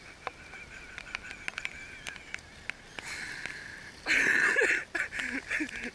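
Pond water splashing loudly for about a second, about four seconds in, as a swimmer hauls himself out over the stone rim of a fountain pond. Scattered sharp ticks of raindrops on the camera run throughout, and a string of short pitched sounds follows near the end.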